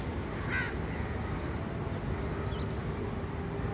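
Crows cawing, with one call just after the start and another about half a second in. Fainter small-bird chirps follow, over a steady low rumble.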